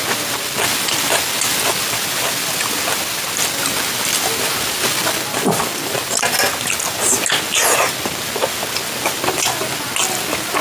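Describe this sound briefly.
Close-up eating sounds of a person chewing chicken chow mein and egg curry: wet chewing, lip smacks and sharp mouth clicks scattered through.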